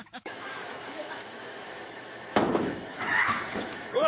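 Bowling-alley background noise, then a sudden loud thud about two and a half seconds in as a bowler falls onto the lane, followed by a short cry.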